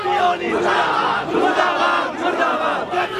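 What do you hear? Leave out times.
Large crowd of men shouting protest slogans, many voices overlapping without a break.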